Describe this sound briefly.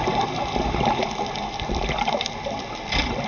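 Underwater sound of a scuba diver breathing through a regulator.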